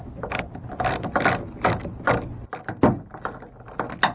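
Hand socket ratchet with a 10 mm socket clicking in uneven strokes as it backs off the nut on a battery's negative terminal clamp.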